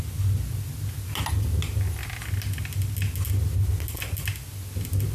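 Scattered small clicks and taps from handling a hot glue gun and a plastic cover disc, irregular and a few per second at most, over a steady low hum.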